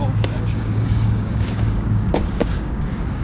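A fastball of about 86–87 mph popping into a catcher's mitt once, a single sharp, loud smack about two-thirds of the way through, followed by a smaller click.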